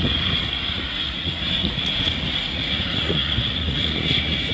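Floatplane's propeller engines droning steadily as it flies low over the water on its landing approach.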